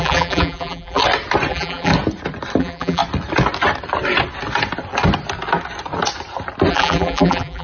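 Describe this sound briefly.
Stiff clear plastic blister packaging of a socket set being handled and pried open: irregular crackling and sharp clicks throughout.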